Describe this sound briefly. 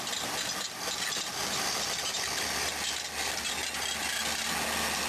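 Caterpillar 320D2 crawler excavator travelling, its diesel engine running steadily under the clanking and grinding of the steel track links over stones.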